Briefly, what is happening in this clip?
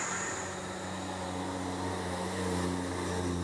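Wind rushing over the bicycle-mounted action camera's microphone, growing louder as the bike picks up speed downhill.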